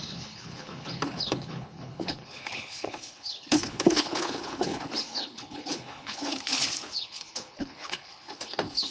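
Irregular clicks, knocks and rustles of hard plastic from white RO purifier tubing, push-fit fittings and the plastic cabinet and cover being handled.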